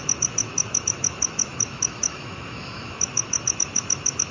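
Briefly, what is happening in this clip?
Black cricket calling at 20 °C: a rapid, even train of high-pitched chirps, broken by a few short pauses.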